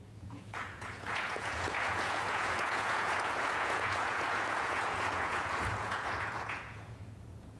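Audience applauding, building up about a second in and dying away near the end.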